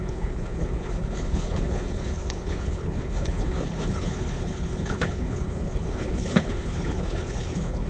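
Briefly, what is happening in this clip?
Steady low rumble and hum aboard a small boat.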